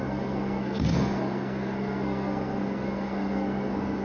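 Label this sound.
drone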